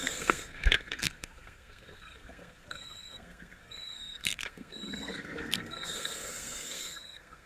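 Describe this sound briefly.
Scuba regulator breathing underwater: the hiss of an inhalation.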